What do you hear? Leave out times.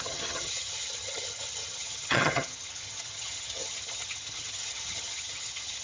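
Vegetable strips sizzling in hot oil in a non-stick frying pan.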